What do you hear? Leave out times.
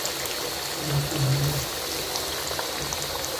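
Battered chicken pieces deep-frying in hot oil in a kadai: a steady sizzle with scattered crackles and pops.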